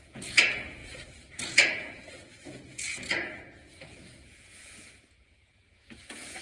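Sharp metal clicks and clanks from hand tools working the bolts of a tractor's sheet-metal dash panel, about one a second at first, then fading to faint handling noise.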